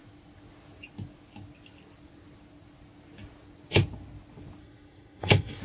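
Handling noise as an 18650 battery pack and its wires are moved about by hand on a workbench: a few faint clicks, then two sharper knocks about three and a half and five and a half seconds in.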